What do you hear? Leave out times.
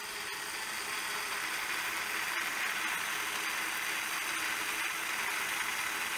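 Small electric motor-driven cutter on a rose engine lathe running steadily with a constant hum.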